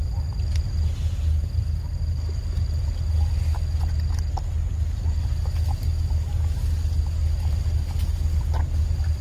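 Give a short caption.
A macaque biting and chewing a soft yellow fruit close by, with scattered sharp wet clicks and smacks, over a steady low rumble.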